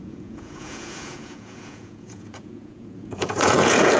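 Soft sliding on a tabletop with a couple of light taps, then about three and a half seconds in a loud clattering rattle of a handful of crystals being moved about on the table.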